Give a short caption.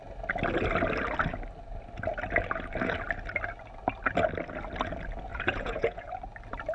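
Water rushing and gurgling past a camera towed underwater, heard from below the surface, with a steady hum beneath it.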